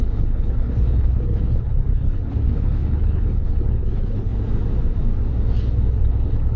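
Double-decker bus running, heard from inside the bus: a steady low rumble of engine and road noise.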